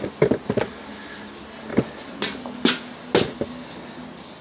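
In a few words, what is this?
knocks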